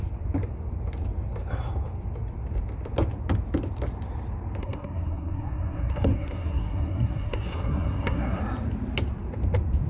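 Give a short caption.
Irregular clicks and knocks of hard plastic parts being handled as a push-lock fitting on a fuel pump module is worked into place, over a low steady rumble.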